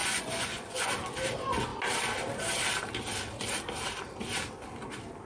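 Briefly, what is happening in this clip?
A hand mixing and kneading mashed potato with poha powder in a plastic bowl, fingers rubbing and scraping against the bowl in repeated strokes, with a couple of light knocks.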